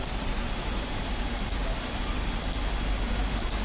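Computer mouse button clicking faintly four times, each a quick press-and-release pair, over a low steady hiss.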